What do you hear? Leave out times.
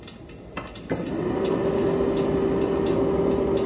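Honda CB400SB being switched on before starting: faint ticking.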